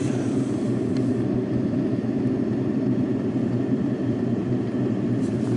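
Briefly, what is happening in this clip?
Gasmate portable diesel heater running steadily, fully warmed up at its full heat output: a constant low hum.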